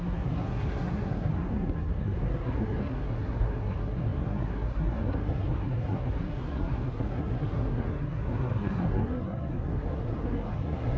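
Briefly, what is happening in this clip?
Motorbike riding through city streets: the engine runs steadily under heavy wind buffeting on the microphone. Swells of rushing noise come and go.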